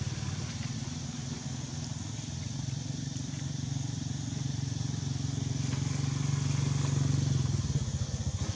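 A low engine hum with a rapid pulsing beat, steady and slowly getting louder, then turning uneven and choppy about seven and a half seconds in.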